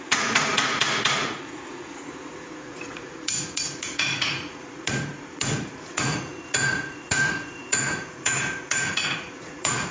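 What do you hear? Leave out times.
Hand hammer striking white-hot iron on an anvil to forge-weld a fluxed joint.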